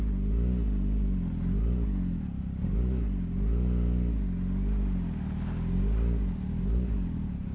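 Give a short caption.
Honda CBR600F4i inline-four stunt bike engine revving up and down under changing throttle as it is ridden, with wind hiss over the onboard microphone.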